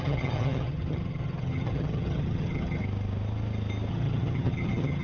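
Off-road vehicle's engine running with a low, steady drone while crawling down a steep, rocky dirt trail, with some clatter from the rough ground.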